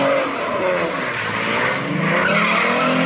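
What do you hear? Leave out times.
Supercharged 541-horsepower Ford Mustang doing donuts: the engine revs rise and fall over and over while the tyres squeal against the pavement.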